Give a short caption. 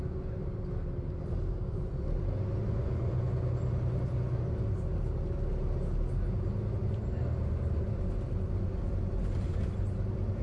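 Inside a Volvo B9TL double-decker bus on the move: steady engine and road rumble.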